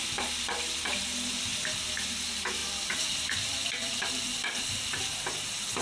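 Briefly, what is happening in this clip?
Raw chicken pieces sizzling in hot oil in a wok, sautéing with garlic and onion, while a wooden spoon stirs them.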